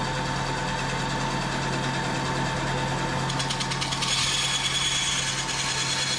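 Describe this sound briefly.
Benchtop bandsaw switched on and running with a steady hum.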